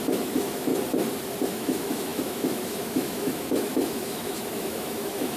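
Marker writing on a whiteboard: short, irregular strokes and taps in quick succession, fewer near the end.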